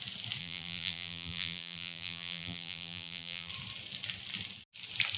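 Egg-dipped chicken and potato cutlets shallow-frying in oil on medium heat: a steady sizzle with scattered small crackles. The sound drops out for a moment near the end.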